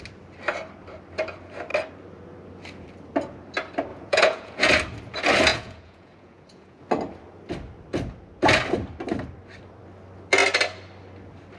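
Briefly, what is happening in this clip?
Fascia board being fastened to the rafter ends of a wooden garage roof: a busy run of wooden knocks and taps.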